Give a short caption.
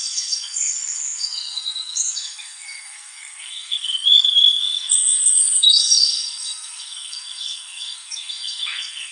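Small songbirds chirping and trilling in high-pitched, rapid phrases, several calls overlapping and coming in bursts.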